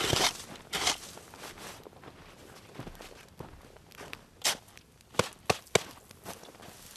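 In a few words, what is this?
snow shovel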